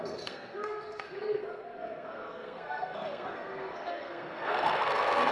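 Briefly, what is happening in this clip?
Basketball game sound in a gymnasium: indistinct crowd and player voices with a ball bouncing on the hardwood floor and scattered short knocks.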